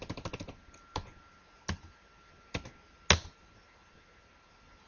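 Computer keyboard typing: a quick run of about ten keystrokes in the first second, then four or five single key presses spaced out, the last and loudest about three seconds in. This is commands being keyed into the CAD command line.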